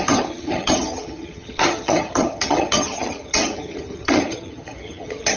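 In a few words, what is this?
spoon and pan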